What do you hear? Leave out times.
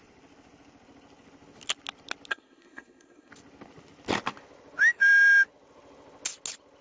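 A person whistling to call horses over.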